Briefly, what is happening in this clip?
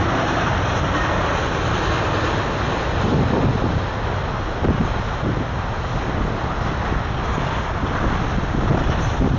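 Norfolk Southern intermodal freight train rolling past, its flatcars loaded with semi-trailers and containers making a steady noise of steel wheels on rail.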